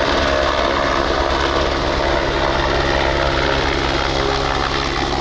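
Aircraft engine running with a steady drone.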